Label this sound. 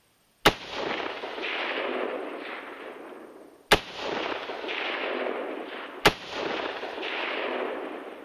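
rifle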